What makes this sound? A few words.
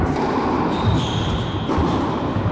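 tennis ball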